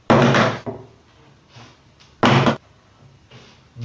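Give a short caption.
A metal perfume spray bottle being flipped and landing on a wooden desk.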